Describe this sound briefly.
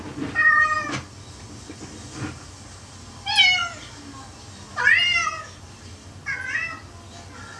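A domestic cat meowing over and over, a lonely crying of about seven drawn-out meows that slide down in pitch, the last two softer.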